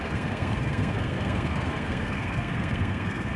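Steady low rumble with an even hiss over it: outdoor airfield background noise.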